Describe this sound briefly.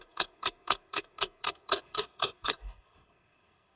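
Rapid clicking at a computer.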